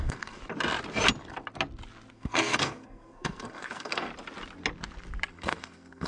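Footsteps on a gravel track and the irregular knocks and rattles of a wooden gate being handled, with short scuffing bursts and clicks.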